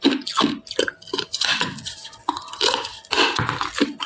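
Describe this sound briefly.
Teeth biting and chewing through a hard slab of clear ice.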